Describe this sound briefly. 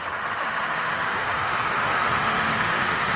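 Scania R500 V8 diesel truck engine running as the bare-chassis truck drives slowly past through a turn.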